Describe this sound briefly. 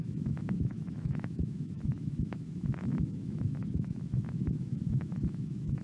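An 18-year-old woman's heart beating at rest: a steady run of deep heartbeat sounds, with faint sharper clicks above them.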